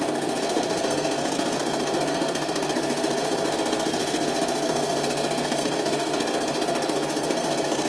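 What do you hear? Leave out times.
Super 8 film projector running: a steady mechanical whirring rattle from its film drive, unchanged across the whole stretch.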